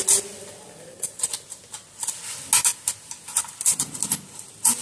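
Light metallic clicks and ticks of a screwdriver working the timing chain on the camshaft sprocket of a Hero Honda HF Deluxe motorcycle engine, scattered and irregular, with the loudest clicks at the start and near the end.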